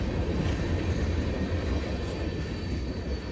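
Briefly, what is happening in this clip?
CN freight train rolling past.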